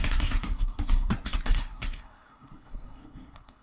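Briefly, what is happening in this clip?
Typing on a computer keyboard.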